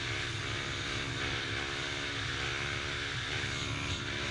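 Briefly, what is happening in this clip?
Yamaha sport quads' single-cylinder engines running hard at road speed, with wind rushing over the helmet microphone. The engine note shifts up and down with throttle and gear changes.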